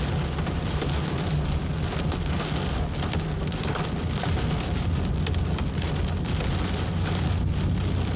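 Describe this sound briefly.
Heavy rain drumming on a car's roof and windshield, heard from inside the cabin: a dense, steady hiss with many sharp individual drop hits, over a steady low rumble of the moving car.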